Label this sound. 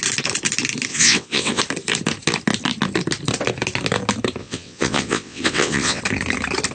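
fingernails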